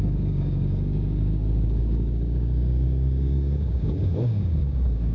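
Suzuki Hayabusa's inline-four engine running steadily at low revs under the rider, with a brief shift in pitch about four seconds in.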